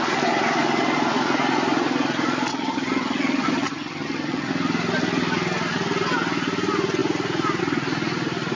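A steady motor drone, like a running engine, under faint indistinct voices, with two small clicks about two and a half and three and a half seconds in.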